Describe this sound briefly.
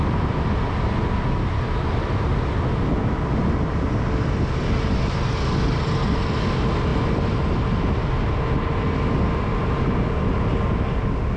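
Steady road traffic noise with a heavy low rumble and a faint steady hum.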